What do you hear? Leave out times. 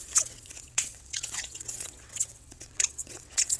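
Close-miked chewing of popcorn.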